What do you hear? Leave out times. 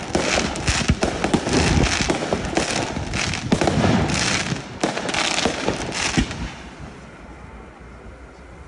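Fireworks display.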